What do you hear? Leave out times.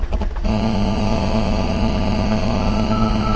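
Mobile phone radio-frequency interference picked up by an audio amplifier and heard from it, over a low mains hum.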